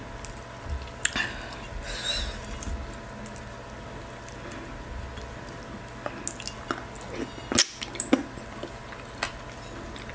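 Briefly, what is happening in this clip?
Close-miked eating of fufu with okra stew by hand: scattered wet mouth clicks and smacks while chewing, over a steady background hum.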